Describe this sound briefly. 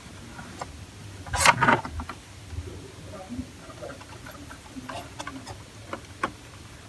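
Small irregular clicks and rustles of wires and plastic connectors being handled and plugged in at the speaker's circuit board.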